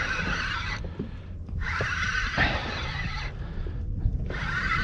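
Spinning fishing reel whirring in three bursts of about a second each while a big hooked snook is played toward the boat, over a low wind rumble.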